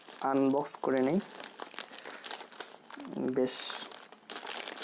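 Plastic parcel wrapping crinkling and rustling as hands pull it open, with a short louder rustle about four seconds in.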